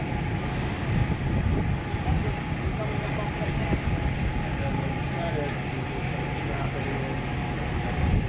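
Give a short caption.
Deck noise at a research ship's stern: wind buffeting the microphone over a steady machinery hum and the rush of the wake.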